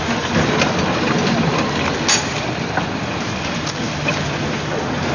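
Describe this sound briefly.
Small narrow-gauge steam tank locomotive running past at low speed and moving away.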